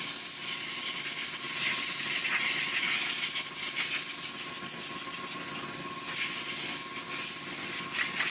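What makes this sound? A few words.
air compressor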